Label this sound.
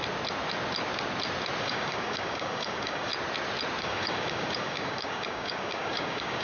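clockwork timer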